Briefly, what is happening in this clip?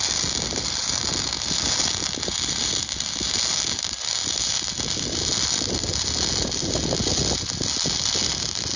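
Electric arc welding: steel brackets being welded onto a steel tube frame.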